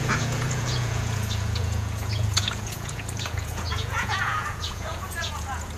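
A few short animal calls, about four and five seconds in, over a steady low hum and scattered small clicks.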